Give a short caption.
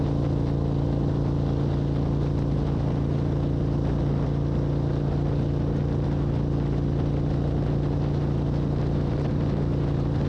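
Car driving at highway speed, heard from inside the cabin: a steady low engine drone with road and tyre noise.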